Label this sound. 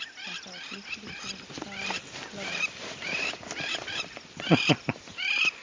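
lapwing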